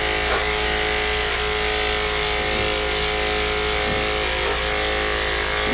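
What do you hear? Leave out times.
Electric dog grooming clippers with a #5 blade running with a steady hum.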